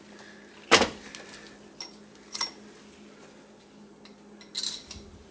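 A sharp metallic knock about half a second in, then a few lighter metal clinks with a brief ring, as the just-removed automotive A/C compressor is handled. A faint steady hum runs underneath.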